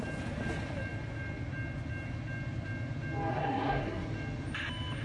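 Grade-crossing warning bell ringing steadily over the low rumble of an approaching freight train, whose locomotive air horn sounds one short chord blast about three and a half seconds in.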